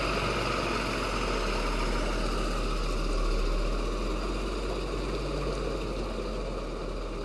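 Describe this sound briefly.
Mercedes-Benz Zetros 6x6 truck's diesel engine working as the truck wades through a muddy pool.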